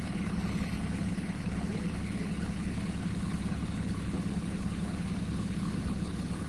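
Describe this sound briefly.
Flatbed tow truck's engine idling with a steady, even drone.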